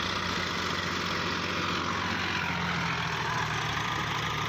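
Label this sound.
tractor engine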